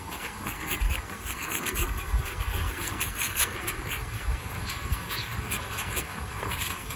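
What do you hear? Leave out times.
Pencil scratching faintly on cold-press watercolor paper in many short strokes, sketching tree trunk lines.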